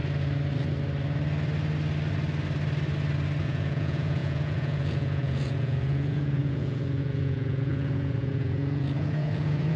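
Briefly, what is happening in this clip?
Snowmobile engine running at a steady cruising pace, heard from on board, its note holding nearly even with slight rises and dips.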